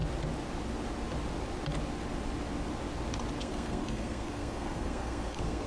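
Computer keyboard being typed on slowly: scattered, faint keystroke clicks, a few in quick pairs with pauses of a second or more between, over a steady low background hiss.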